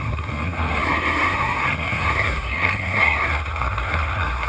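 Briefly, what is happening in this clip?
Race car lapping a track at speed, heard from low on the front splitter: a heavy wind and road rumble on the microphone, with the engine note rising and falling over and over as the car accelerates and slows.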